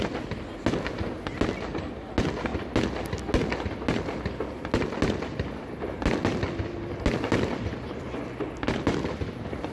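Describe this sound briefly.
Aerial fireworks display.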